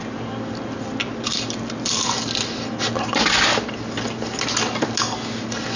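Fried chicken being bitten and chewed close to the microphone: irregular crunching in a few short bursts, the two loudest about one and a half and three seconds in, with several sharp clicks between them.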